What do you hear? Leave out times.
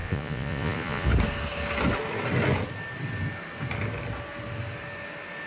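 Numatic Hetty Quick cordless stick vacuum running: a steady high motor whine with rushing air as the floor head is pushed over tiles, broken by irregular low thuds.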